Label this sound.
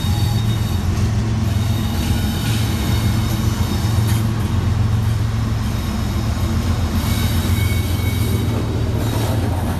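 freight train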